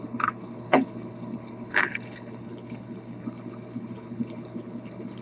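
Isopropanol distillate dripping into a glass receiving flask during a simple distillation: a few sharp drops, the clearest about a half and one and a half seconds in, over a steady low hum.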